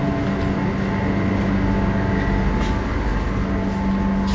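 Steady machine hum with several constant pitched tones over a low rumble, and a few faint clicks near the end.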